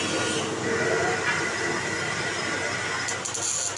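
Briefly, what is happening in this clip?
Manual lathe running: a steady mechanical hum of the motor and gearing with a grinding noise.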